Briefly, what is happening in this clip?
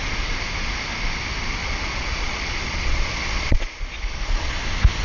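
Whitewater rapids rushing steadily over and around boulders.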